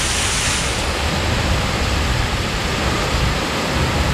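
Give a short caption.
Torrential rain pouring down steadily during a thunderstorm.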